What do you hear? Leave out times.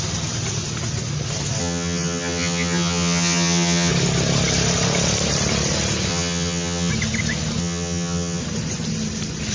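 Steady low rumble of a motor vehicle engine running nearby.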